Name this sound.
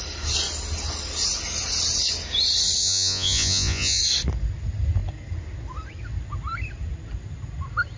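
animal squeaks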